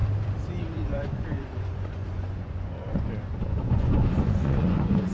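Wind rumbling on the microphone over a steady low engine hum from a motorboat out on the waterway.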